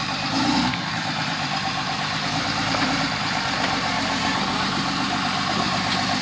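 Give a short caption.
LiuGong motor grader's diesel engine running steadily at low revs while grading a muddy dirt road, growing slightly louder as the machine comes closer.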